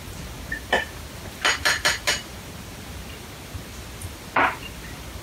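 Serving utensil clinking against a baking dish and plate as baked ziti is dished up: a couple of light taps, a quick run of four about one and a half seconds in, and single taps near the end.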